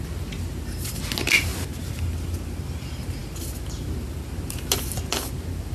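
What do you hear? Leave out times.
Small plastic clicks and taps of a squeeze bottle of fabric paint being handled over a plastic tray.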